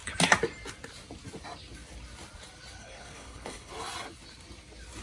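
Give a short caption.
Crinkling and rustling of a disposable diaper being handled and fastened on a baby monkey, with scattered sharp clicks and taps.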